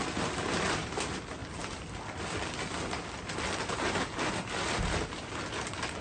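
Compost being poured from a plastic bag into a planter tub: the bag crinkles while the compost slides out and falls onto the soil, an irregular rustling throughout.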